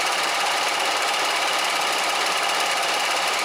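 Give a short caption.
Bridgeport milling machine: a few light clicks.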